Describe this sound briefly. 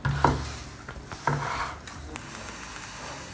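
Stinging nettle leaves being stirred and turned in an aluminium pot with a metal ladle and a wooden stick: irregular scrapes and knocks against the pot and rustling leaves.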